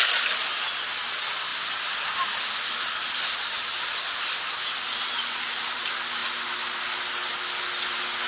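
Outdoor park ambience: a steady high hiss with faint, short chirps of small birds, broken by a few sharp clicks, the loudest right at the start and another about a second in.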